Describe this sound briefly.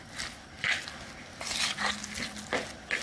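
A fork mixing a thick cheese and sausage stuffing in a bowl: irregular sharp clicks as the fork knocks against the bowl, with short scraping and mashing sounds between them.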